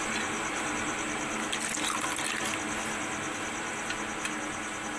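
Water dripping and lightly splashing as wet poha (flattened rice) is squeezed out by hand over a steel bowl of washing water, with a few small splashes about two seconds in.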